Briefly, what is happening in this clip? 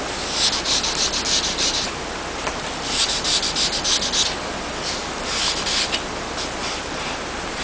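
Bursts of quick rubbing strokes across a plastic screen protector film being smoothed onto an iPod touch to push out trapped air bubbles.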